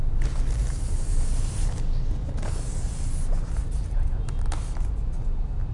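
Cardboard, polystyrene foam and plastic packaging around a new turntable being handled and shifted on a wooden table: a hissing rustle and rubbing, strongest in the first half, then in shorter bursts.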